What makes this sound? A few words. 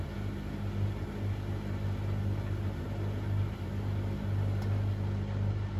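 washing machine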